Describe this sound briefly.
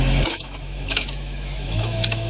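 Compact wheel loader's engine running steadily while its log grapple handles a heavy log, with several sharp clanks and knocks from the grapple and log.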